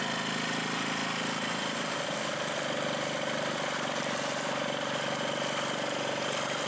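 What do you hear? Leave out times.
Small outboard motor on an inflatable dinghy running steadily, with a hum whose pitch steps slightly a few times.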